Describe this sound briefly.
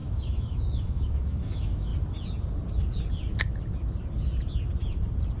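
Small birds chirping over and over in quick falling notes, over a steady low rumble.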